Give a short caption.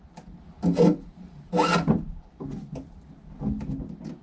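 Textured panels of a kayak crate being handled and slid against each other during assembly, in a series of short, scratchy rubbing and scraping strokes.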